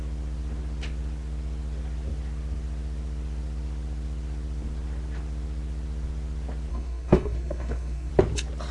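A steady low hum with no speech, broken near the end by two sharp knocks about a second apart.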